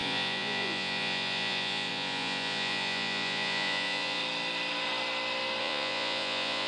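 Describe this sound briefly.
A muscle car's engine revs up and is held at high, steady revs during a burnout, its rear tires spinning in thick smoke.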